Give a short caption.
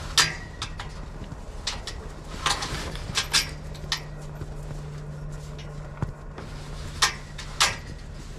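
Steel tube farm gate clanking and rattling in a series of sharp, irregular knocks as it is handled and swung, over a steady low hum.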